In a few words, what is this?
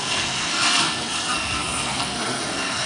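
power saw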